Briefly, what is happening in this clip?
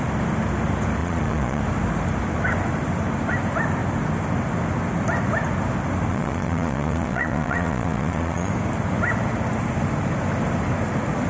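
Steady rush of floodwater running down a street.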